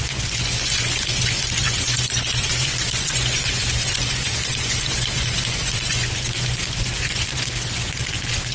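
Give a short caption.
Falling snow: a dense, even patter of tiny ticks as the flakes land, over a faint steady low hum.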